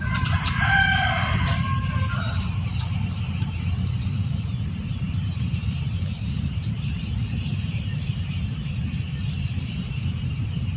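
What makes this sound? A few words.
rooster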